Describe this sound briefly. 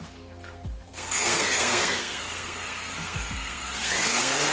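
Quadcopter drone's four propellers starting up.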